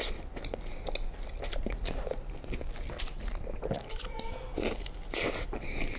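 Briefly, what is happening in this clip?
Close-miked chewing and biting of soft sponge cake: wet, irregular mouth clicks and smacks as the bites are eaten.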